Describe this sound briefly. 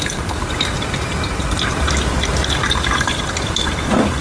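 Hot water poured faintly from a gooseneck kettle onto paper filters in V60 drippers, with water dripping through into the glass servers below: the filters being rinsed before brewing.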